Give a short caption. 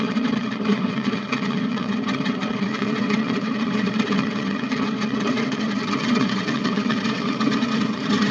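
Motorised potter's wheel running at steady speed: a constant motor hum made of several even tones.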